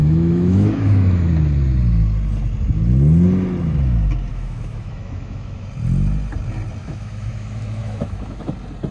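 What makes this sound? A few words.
SUV engine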